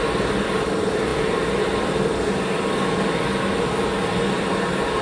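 Hydrogen water vending machine running steadily while it fills a high-pressure bottle, the pressure building: an even mechanical hum with a few steady tones held throughout.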